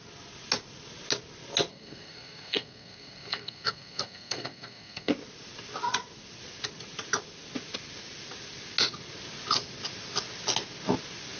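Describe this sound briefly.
Close-miked eating sounds.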